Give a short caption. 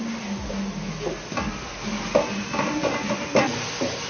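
Wooden spatula stirring and scraping onions and tomatoes as they sauté in an aluminium kadai.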